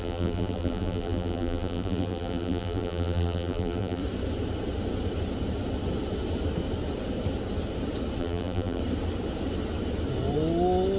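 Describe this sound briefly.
A vehicle fording a rain-swollen mountain stream: the engine runs and the tyres rumble under a steady rush of floodwater.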